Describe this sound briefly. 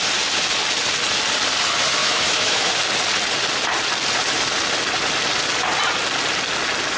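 Water hitting a hot skillet of rice toasted in oil and butter, sizzling and boiling hard in a loud steady hiss that eases slightly over time.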